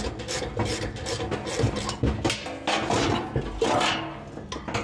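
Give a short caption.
Hand tools working a furnace blower wheel off its motor shaft: a wrench clicking and metal knocking and rattling against the sheet-metal wheel and housing.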